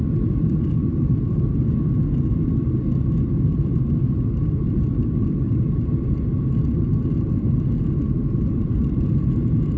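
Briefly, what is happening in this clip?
Cabin noise of a Boeing 737-900 taxiing on its CFM56 turbofans at low power: a steady low rumble with a thin, steady whine above it.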